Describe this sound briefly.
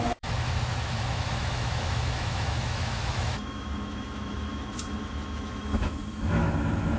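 Failing blower motor of an ICP Comfortmaker 90% gas furnace running.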